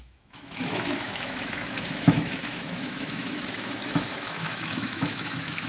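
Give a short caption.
Boiling water poured from a steel pot through a plastic colander into a stainless steel sink as boiled orange-peel segments are drained.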